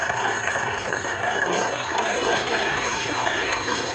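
Truck-mounted borewell drilling rig and its air compressor running steadily during drilling, a loud, even mechanical noise without pauses.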